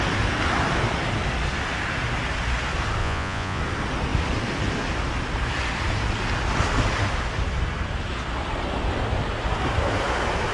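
Surf washing onto a beach, rising and falling in a few washes, with wind buffeting the microphone in a steady low rumble.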